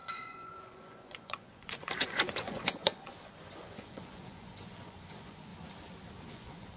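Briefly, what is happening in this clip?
A Reximex Throne PCP air rifle firing .22 pellets.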